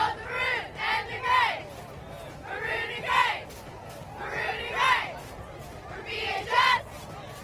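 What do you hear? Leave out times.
Cheerleaders shouting a cheer together, a series of short shouted phrases with brief gaps between them.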